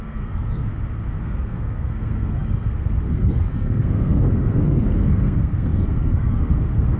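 Road traffic rumbling, swelling louder about halfway through, with short high-pitched chirps repeating every second or so.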